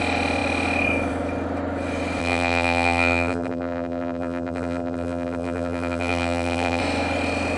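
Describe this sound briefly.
A modified quarter-inch square scraper boring a recess into the face of a wooden knob spinning on a wood lathe.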